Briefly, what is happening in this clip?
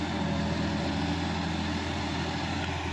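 Sonalika DI-50 RX tractor's diesel engine running steadily under load while tilling a flooded, muddy paddy field.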